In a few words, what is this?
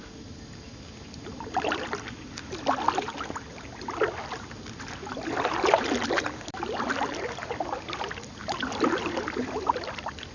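kayak paddle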